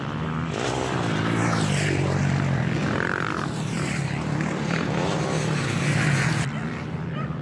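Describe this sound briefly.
MX1-class motocross bike engines revving around the dirt track, the pitch climbing and falling again and again, with more than one engine overlapping at times.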